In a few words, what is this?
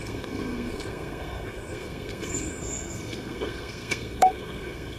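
knock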